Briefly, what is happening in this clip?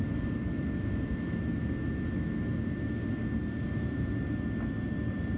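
Cabin noise of a Boeing 737-800 climbing out after takeoff, heard from a forward cabin seat: its CFM56-7B turbofan engines at climb power give a steady, low-heavy engine and air noise, with a thin, steady high whine above it.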